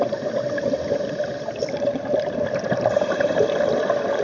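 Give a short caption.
Scuba diver's regulator breathing heard underwater.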